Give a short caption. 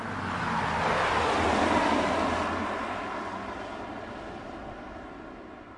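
A 2015 Mazda 6 passing by on the road.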